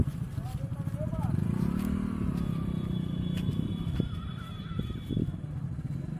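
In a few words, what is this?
motorcycle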